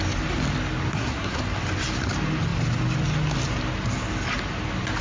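Scattered light taps and knocks of things handled on a tabletop, several irregular strikes over a low room hum.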